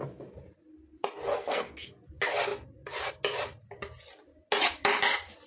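Knife blade scraping sliced red onions off a wooden chopping board into a glass bowl, a run of short scrapes in small groups with brief pauses.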